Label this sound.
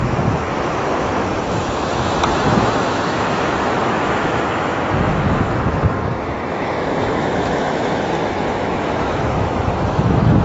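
wind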